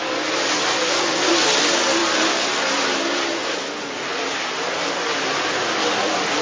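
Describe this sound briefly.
Several dirt super late model race cars running hot laps on a dirt oval, their V8 engines rising and falling in pitch as they accelerate and ease off through the turns. The sound is continuous.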